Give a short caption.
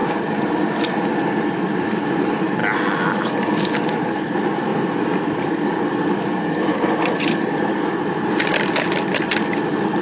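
Gas jet burner running steadily under a big pot at a rolling boil. Clusters of sharp clicks and cracks come several times as live marron are taken from the bowl and dropped into the pot.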